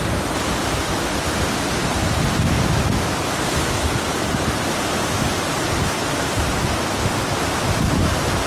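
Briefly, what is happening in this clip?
Whitewater of a river in spate just below a weir: a steady, even rush of churning water.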